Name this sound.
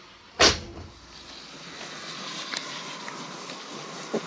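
van door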